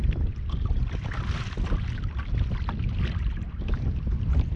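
Wind buffeting the microphone in a heavy, uneven rumble, with choppy water splashing and slapping irregularly against a fishing kayak's hull.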